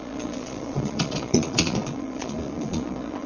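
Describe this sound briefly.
Light, irregular clicks and taps of small metal hardware being handled by hand at a shelf bracket as tiny screws are fitted.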